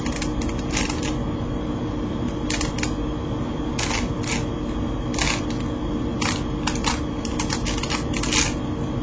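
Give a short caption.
Rubik's Cube layers turned rapidly by hand.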